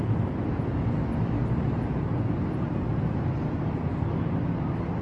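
Steady low outdoor rumble without distinct events.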